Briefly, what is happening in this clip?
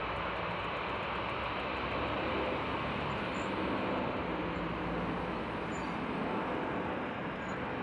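Turbofan engines of a jet airliner running at taxi power as it rolls past close by: a steady, even engine noise.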